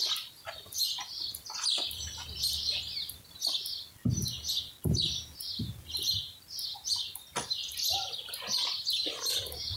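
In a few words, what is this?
bird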